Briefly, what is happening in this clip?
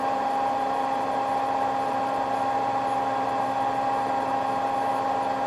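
Old slide projector switched on with clicks.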